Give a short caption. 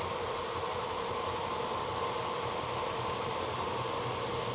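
Lagler Trio three-disc floor sander starting up.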